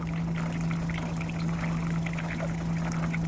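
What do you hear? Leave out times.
A thin stream of dialysate trickling from a dialysis machine's line into a plastic cup, splashing into the liquid pooled at the bottom, over a steady low hum.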